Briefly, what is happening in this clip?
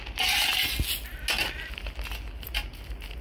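Metal spade scraping over gritty, gravelly ground strewn with dry grass.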